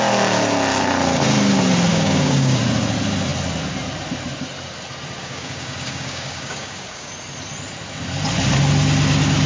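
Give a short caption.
Chevy 6.0 L LQ4 V8 exhaust through a Borla XR-1 straight-through perforated muffler, blipped in a quick series of free revs that rise and fall. It settles to idle.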